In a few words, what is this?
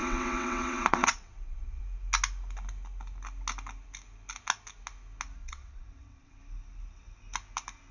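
radio speaker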